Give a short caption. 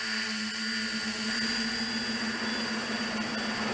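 RCExplorer Tricopter V4's electric motors and propellers whining steadily in flight, heard from the camera on the craft.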